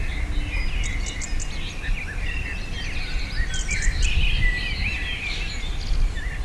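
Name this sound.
bird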